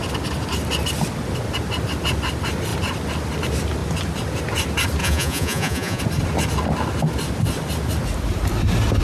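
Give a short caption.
Ohuhu alcohol marker nib rubbing back and forth on white card stock, blending grey ink.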